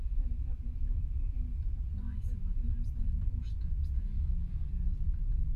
in regio train, next stop glaubitz
in a regio train - conversation of two russian women, anouncement of next stop glaubitz
soundmap d: social ambiences/ listen to the people in & outdoor topographic field recordings
Glaubitz, Germany, 18 June 2009, 11:12